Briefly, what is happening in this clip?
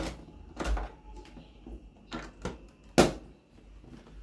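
Plastic clicks and knocks from a front-loading washing machine's drain pump filter being screwed back into its housing.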